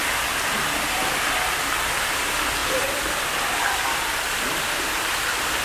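Mall fountain's single vertical water jet splashing back into its shallow pool at nearly full flow: a steady hiss of falling water.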